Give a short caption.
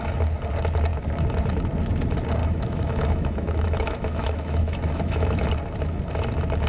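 Mountain bike ridden fast down a dirt forest trail: steady wind rumble on a bike-mounted camera's microphone, with frequent rattles and knocks from the bike over bumps and roots.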